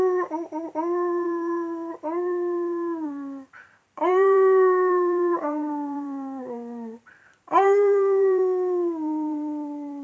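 Long, drawn-out howls in three bouts, with brief breaths in the gaps. Each bout holds a steady pitch, then steps down and slides lower at the end.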